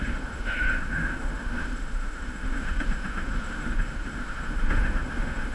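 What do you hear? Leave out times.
Strong wind buffeting the microphone.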